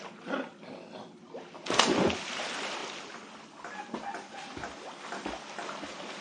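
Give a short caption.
Water splashing as swimmers thrash in the sea.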